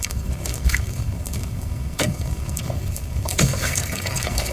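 Water lapping against the hull of a small drifting outrigger fishing boat, with two sharp clicks or knocks about two and three and a half seconds in.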